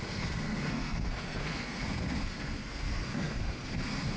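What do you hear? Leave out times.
Wind buffeting the microphone on a moving dog sled, gusting unevenly, over the steady hiss of the sled's runners sliding on snow.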